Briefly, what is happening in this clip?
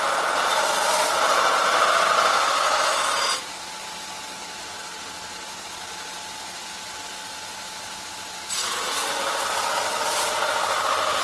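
Steady, noisy machine sound with a rasping, rattling quality.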